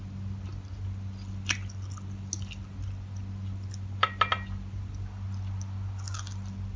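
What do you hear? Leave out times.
Close-up chewing and mouth sounds of someone eating fried tilapia and rice with her fingers.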